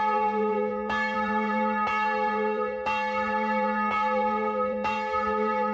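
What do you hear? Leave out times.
Single bronze church bell with strike note A-flat (as'), cast by Rudolf Perner of Passau in 2006, swinging and ringing.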